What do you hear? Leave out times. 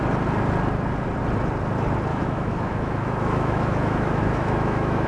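Riding lawn mower's engine running steadily as the mower drives across the lawn, a constant hum with no change in speed.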